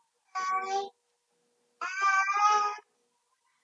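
Two short, high-pitched vocal calls, one about half a second long and then a second one about a second long, heard over a video-call audio link.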